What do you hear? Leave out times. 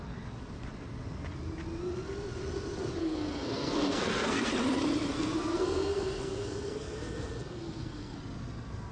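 Arrma Granite 3S RC truck's electric motor whining, its pitch rising and falling with the throttle as it runs on hard sand.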